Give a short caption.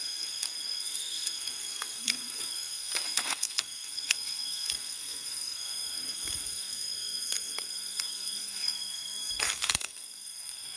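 Steady, high-pitched insect chorus, several shrill tones held at once, with a few sharp clicks over it.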